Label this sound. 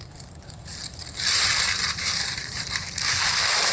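plastic bag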